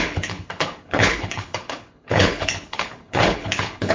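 Creative Memories Border Maker with the Woven Scallop punch cartridge being pressed down through cardstock, a sharp clunk about once a second, four times, with lighter clicks between them as the cartridge is moved along the track.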